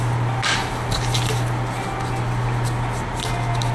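A few short clicks and rustles from trading-card packs and cards being handled on a desk, three of them standing out over a steady low hum.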